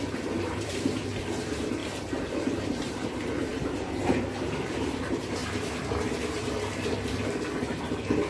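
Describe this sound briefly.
Water running and splashing steadily during a small dog's bath, poured from a mug over its wet coat and spattering onto the tile floor.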